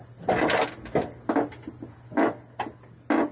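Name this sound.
radiator fan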